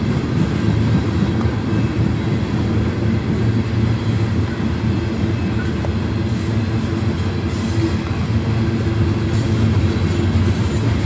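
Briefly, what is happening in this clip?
Coal hopper cars of a freight train rolling past: a steady rumble of steel wheels on the rails.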